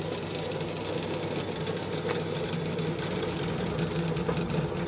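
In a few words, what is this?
pellet mill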